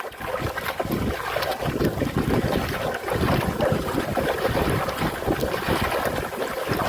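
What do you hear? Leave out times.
Wind buffeting the microphone over a choppy sea, with waves splashing against the hull of a small wooden outrigger boat.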